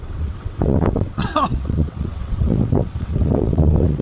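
Irregular low rumble of wind buffeting a phone microphone, with handling knocks as the phone is carried around. A brief vocal sound comes about one and a half seconds in.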